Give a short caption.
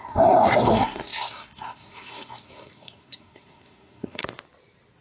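Pitbull and Czechoslovakian wolfdog play-growling while wrestling.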